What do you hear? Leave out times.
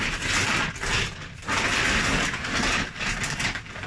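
Paper sack of garden soil rustling and crinkling as it is handled, in several uneven bursts.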